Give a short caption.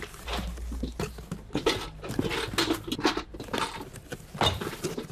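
Toys and shop items being rummaged through and handled: scattered knocks, clicks and rustles, with a few short squeaks mixed in.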